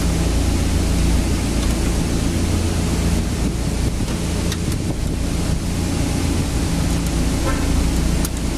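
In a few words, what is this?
background noise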